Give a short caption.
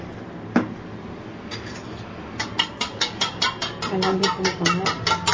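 A spoon beating raw eggs in a small stainless steel bowl.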